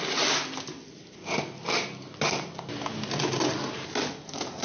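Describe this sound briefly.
Packing tape being ripped off a cardboard box in a series of short, irregular tears, with the stiff cardboard flap and its contents rustling as the box is pulled open.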